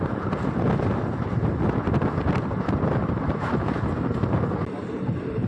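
Passenger train coach running at speed, heard from its open doorway: wind buffeting the microphone over the rumble and clatter of the wheels on the rails. The rush eases slightly about four and a half seconds in.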